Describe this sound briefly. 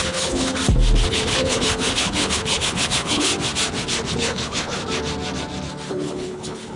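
Hand block sanding on the primed body panel of a 1969 Porsche 911.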